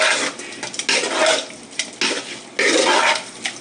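Seasoned raw conch (lambi) pieces being mixed by hand in a metal pot, the meat knocking and scraping against the pot in uneven strokes about once a second.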